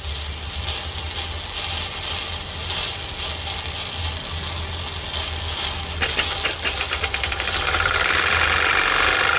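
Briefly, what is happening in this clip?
Mamod SE2a toy steam engine with its oscillating cylinder running, freshly oiled.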